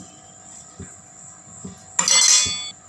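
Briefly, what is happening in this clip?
Stainless-steel kitchen vessels clanking and clinking.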